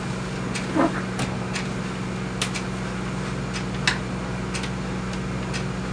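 Steady low electrical hum of a quiet room, with a few scattered light clicks and taps and a brief short murmur about half a second in, from someone handling clothes and small objects at a desk.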